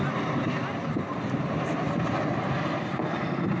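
Chinook tandem-rotor helicopter flying at a distance, a steady, noisy rotor-and-engine rumble with wind on the microphone, and a faint click about three seconds in.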